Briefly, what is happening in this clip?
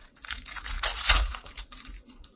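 A foil trading-card pack wrapper being torn open and crinkled by hand.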